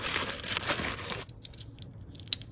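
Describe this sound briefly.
Crinkly pink plastic wrapping being torn open and crumpled by hand to free small toy accessories, in three long spells of crinkling. A few small clicks fall in the quieter gaps between them.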